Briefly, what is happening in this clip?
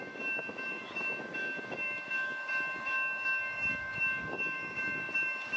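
Plasser track-maintenance rail vehicle running along the track, with a rumble of wheels on rail and a steady high multi-note tone sounding throughout.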